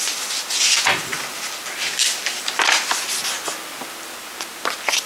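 A CD case and its paper insert being handled: a handful of short clicks and paper rustles, the sharpest about two and a half seconds in, as the insert is worked out of the case.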